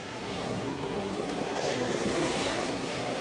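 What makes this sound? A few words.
surf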